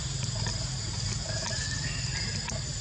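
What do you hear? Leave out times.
Steady high-pitched insect chorus.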